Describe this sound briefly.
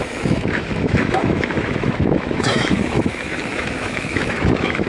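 Mountain bike riding downhill on a rough dirt trail: steady tyre noise with irregular knocks and rattles as the bike bounces over bumps and roots.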